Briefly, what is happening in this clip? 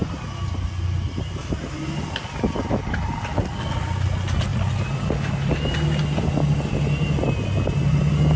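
A 4x4's engine revs and labours off-road, surging and easing repeatedly. Scattered sharp knocks and clunks run through it, along with a wavering whine that rises and falls.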